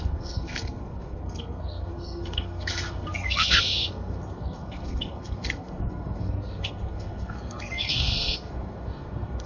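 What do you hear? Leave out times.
Small backyard songbirds chirping over and over.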